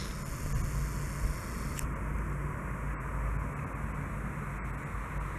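Steady low outdoor rumble of background noise, with a single sharp click about one and a half seconds in.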